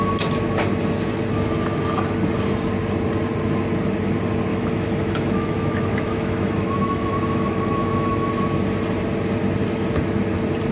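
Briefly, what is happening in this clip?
Steady mechanical hum, with a few light clicks and knocks as plastic popsicle molds and their stick lids are handled and pressed into place.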